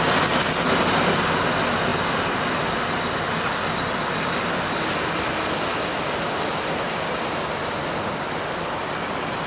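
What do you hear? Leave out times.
2M62 two-section diesel locomotive passing close, its two-stroke V12 diesel engines running and its wheels clattering on the rails.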